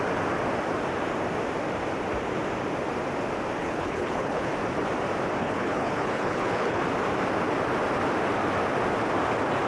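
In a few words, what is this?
running water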